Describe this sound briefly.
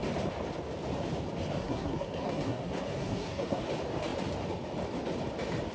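Train running across a steel truss bridge, heard from on board: a loud, steady rumble of wheels on the rails.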